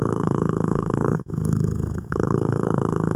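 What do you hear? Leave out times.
Sleeping cat purring, a continuous purr that breaks off briefly with each breath, long and short stretches alternating.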